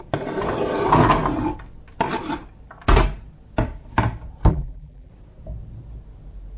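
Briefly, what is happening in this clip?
Kitchen knife chopping on a wooden cutting board.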